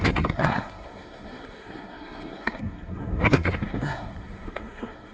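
Sea water surging and splashing against shore rocks, two surges about three seconds apart over a steady wash of water and wind noise.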